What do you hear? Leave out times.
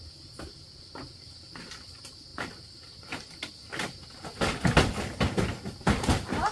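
Insects buzzing steadily in a high drone.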